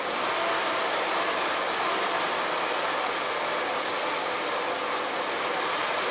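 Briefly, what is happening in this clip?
ZIL-131 trial truck's engine ticking over.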